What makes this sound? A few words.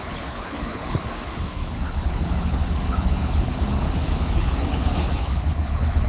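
ambient rumble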